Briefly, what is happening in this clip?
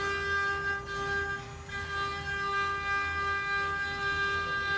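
Stone CNC router spindle running with a steady high whine as its bit engraves a small stone workpiece.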